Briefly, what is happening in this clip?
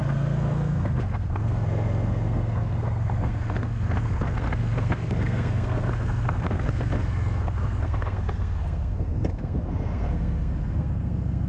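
2008 Victory Vision touring motorcycle's V-twin engine running steadily under way at cruising speed, a low rumble mixed with wind rushing over a helmet-mounted camera's microphone.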